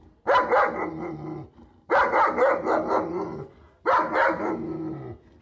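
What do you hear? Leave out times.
A dog barking.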